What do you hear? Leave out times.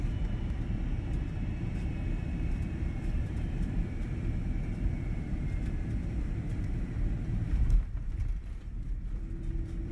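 Airliner cabin noise heard from a window seat: a steady engine and airflow rumble.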